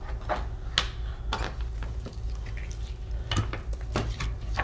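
Scissors snipping into the packaging of a pack of vinyl sheets: several short, sharp snips at uneven intervals.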